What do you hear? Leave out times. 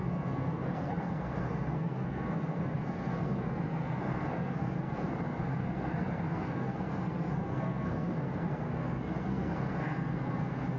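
Running noise inside a Kintetsu 5211 series electric train's motor car Mo 5261 travelling along the line: a steady rumble of wheels on rail and traction motors at speed.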